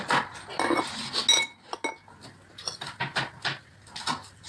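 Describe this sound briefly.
Metal spoon scraping and clinking against a ceramic plate while scooping up rice: a string of sharp, irregular clinks.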